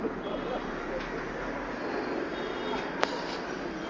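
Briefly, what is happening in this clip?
Busy outdoor city ambience: a hubbub of distant voices mixed with birds calling.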